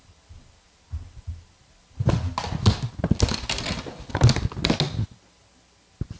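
A cluster of knocks, bumps and rustling lasting about three seconds, starting about one and a half seconds in: things being handled and set down as the plant containers are brought to the table.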